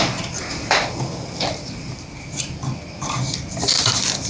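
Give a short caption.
Irregular small clicks and taps of hard plastic as a Passat B5 centre dashboard air-vent grille housing is pried apart with a small screwdriver and its plastic parts handled.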